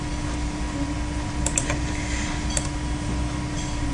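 A few short, sharp clicks of a computer mouse and keyboard, mostly around the middle and near the end, over a steady electrical hum.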